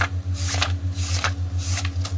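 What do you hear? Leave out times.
Pages of a small spiral-bound paper notebook being leafed through.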